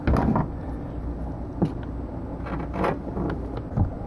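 Scissors cutting a thin sheet of dried liquid latex, a few short snips about a second apart.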